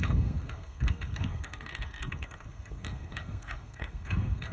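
Light metallic clicks and scratches of a spark-plug socket being fitted and worked by hand on a Bajaj Pulsar AS200's engine, over a low handling rumble.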